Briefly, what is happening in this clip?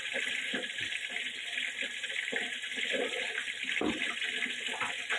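Steady hiss of fish frying in hot oil, with plastic bag crinkling and light clicks as the seafood is handled.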